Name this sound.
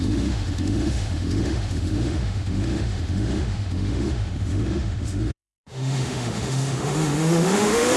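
buggy engine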